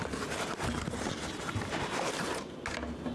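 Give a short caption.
A cardboard product box being handled and opened on a wooden table: scraping and rubbing with many small knocks and clicks.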